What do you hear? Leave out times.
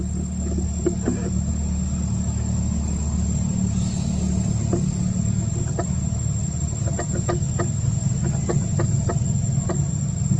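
Outdoor ambience.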